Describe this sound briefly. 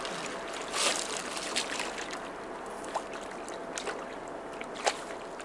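A hooked bream splashing at the water's surface as it is played in, a handful of short separate splashes over a steady hiss.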